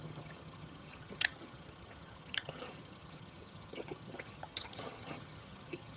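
A person chewing food close to the microphone, with a few sharp, wet mouth clicks and smacks spread through.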